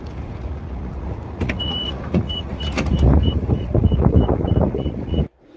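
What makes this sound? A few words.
car chime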